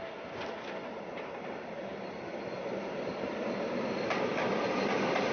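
Green Cargo Rc4 electric locomotive running light past at close range, its sound growing louder as it nears. A little after the middle come four sharp clicks in two pairs: its wheels crossing a rail joint.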